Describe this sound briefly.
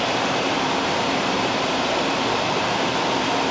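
Kyocera MSR heavy milling cutter with carbide inserts taking a heavy cut on a ship engine block, a steady loud machining noise with a faint hum underneath.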